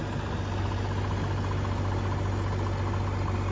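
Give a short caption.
Diesel engines of a Mahindra tractor and a JCB backhoe loader running steadily as they work a thresher out of deep mud.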